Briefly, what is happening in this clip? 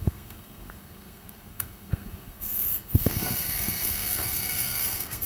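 A few light clicks as a Rubik's cube is set into the tray of a Lego Mindstorms EV3 cube-solving robot.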